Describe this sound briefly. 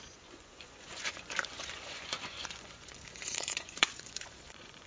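Cooking handling sounds.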